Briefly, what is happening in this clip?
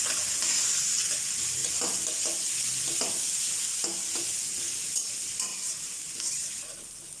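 Sliced onions and curry leaves sizzling in oil in a wide metal wok, with a metal spatula scraping and tapping against the pan as they are stirred.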